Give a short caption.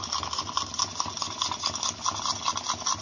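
Model double-acting static steam engine with a slip-eccentric valve gear running fast.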